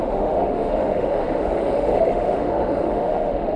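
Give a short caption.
1/10-scale HG-P411 RC crawler's 540-size electric motor and geared drivetrain whining steadily as the truck crawls through mud.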